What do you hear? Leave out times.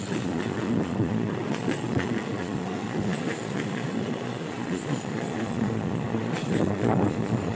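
Passenger train running over a long river bridge, heard from an open coach door.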